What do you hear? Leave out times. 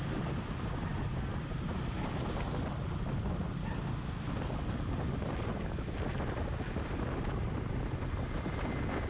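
Wind buffeting the microphone over a motorbike's engine and road noise while riding through city traffic.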